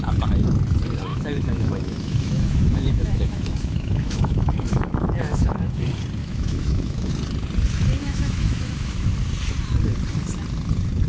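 Wind buffeting the microphone in a constant, uneven low rumble, with faint indistinct voices over it.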